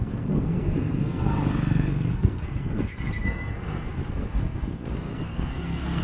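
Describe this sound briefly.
Wind rumbling on the microphone of a camera riding on a moving bicycle, over street traffic.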